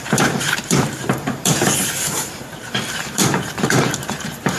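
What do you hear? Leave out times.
Silicone spatula stirring a thick mixture of condensed milk, margarine and chocolate powder in an aluminium saucepan.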